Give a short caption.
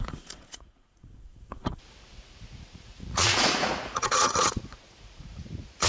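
Shotgun firing at a duck flying over a pond.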